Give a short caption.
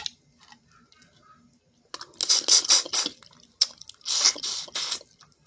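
Close, wet slurping and sucking of boiled crawfish being eaten by hand.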